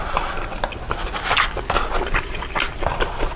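Close-miked eating: chewing of soft rice cakes in spicy sauce, with scattered small clicks and taps as a wooden spoon moves in the plastic bowl, one sharper click about two and a half seconds in.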